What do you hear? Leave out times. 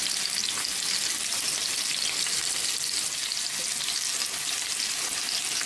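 Sockeye salmon fillets frying in olive oil.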